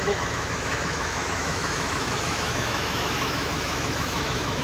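Steady road traffic noise: an even rush of vehicles with a low engine rumble and no distinct passing car.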